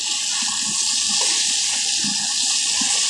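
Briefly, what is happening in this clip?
Vegetables sizzling in oil in an aluminium kadai, a steady hiss.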